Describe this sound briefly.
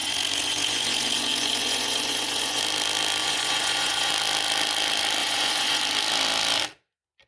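Hilti SID 4-A22 cordless impact driver hammering long screws with washers into a timber beam.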